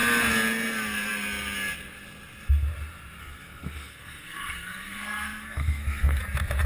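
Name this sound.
snowmobile engine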